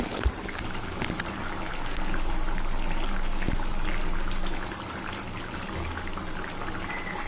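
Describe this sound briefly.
Liquid sloshing and pouring in a clay cooking pot as gravy is handled with a ladle.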